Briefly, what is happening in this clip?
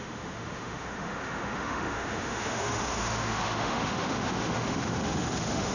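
Street traffic on wet roads: tyre hiss swells and fades as vehicles pass.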